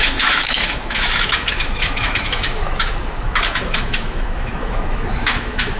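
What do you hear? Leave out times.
Irregular sharp clicks, taps and short rasping scrapes of hand work on a metal station name sign as it is loosened.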